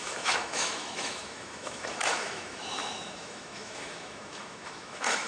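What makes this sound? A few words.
karate uniform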